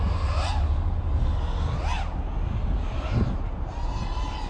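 FPV cinelifter drone in flight, its XNova 2808 brushless motors and propellers buzzing with a whine that rises and falls in pitch several times as the throttle changes, then holds steady near the end. A low rumble runs underneath.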